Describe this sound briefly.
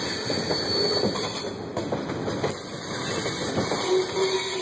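A mixed freight train of boxcars, hoppers and gondolas rolling steadily past, its steel wheels rumbling on the rails with occasional clicks over the joints.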